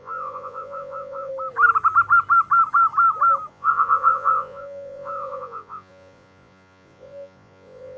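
Zebra dove (perkutut) cooing: a quick run of short, clipped notes, loudest a couple of seconds in, then breaking up and stopping about six seconds in. Under them is a lower, drawn-out coo with a falling end that repeats about every three and a half seconds.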